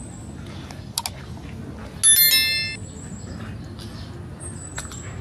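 Two pairs of sharp clicks, then a single short metallic ring about two seconds in, fading away within about a second; faint high chirps over a low background hum.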